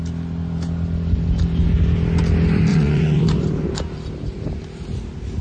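Engine of a passing motor vehicle, growing louder to a peak about two and a half seconds in and then fading away, with scattered sharp clicks of a hand tool working soil.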